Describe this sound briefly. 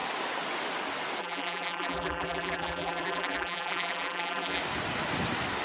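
Shallow river rushing steadily over rocks, a continuous even hiss of white water.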